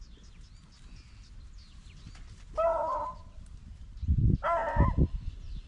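Hunting beagles giving two short bays, about two and a half and four and a half seconds in, with faint bird chirps in between.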